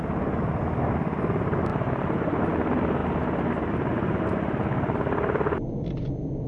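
Steady rotor chop of H-60 Black Hawk-type helicopters hovering. About five and a half seconds in it cuts off suddenly to a deeper rumble of a pair of A-10 jets passing overhead.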